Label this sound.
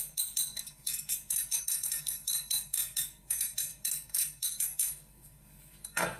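ceramic bowl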